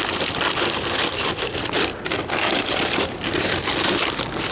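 Greaseproof paper crinkling in irregular crackles as hands press and fold it into a cast-iron Dutch oven to form a liner.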